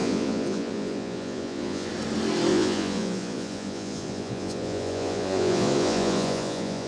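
A motor vehicle engine runs and gradually fades away, swelling briefly twice, about two and a half and five and a half seconds in. The pages of a paperback comic rustle faintly as they are turned.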